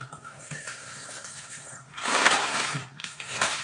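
Packaging rustling as a clear plastic bag of parts is pulled out of a cardboard box. It is loudest for about a second from two seconds in.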